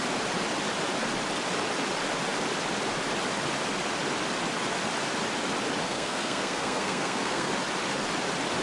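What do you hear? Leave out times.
Fast-flowing stream tumbling over rocks in small cascades, a steady, even rushing of white water. It runs between close rock walls on both sides, which colour the sound.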